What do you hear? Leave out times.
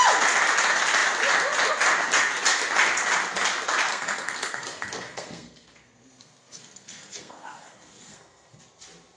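Audience applauding and cheering.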